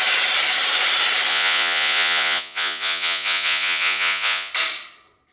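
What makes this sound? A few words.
winch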